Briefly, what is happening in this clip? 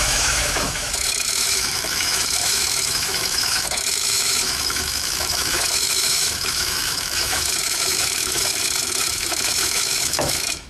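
Two manual chain hoists, each rated for 1000 kg, being hand-cranked to lift a boat hull: a continuous ratcheting clatter of pawls and running chain.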